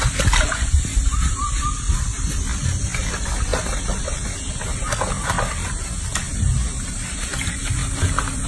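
Soapy water sloshing and lapping in a sink basin as hands wash a baby monkey, over a steady hiss.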